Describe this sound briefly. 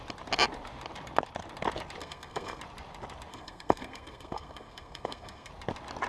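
Mountain bike rolling over a very loose dirt trail: irregular clicks, knocks and scrapes from stones under the tyres and the bike rattling, over a steady rushing noise.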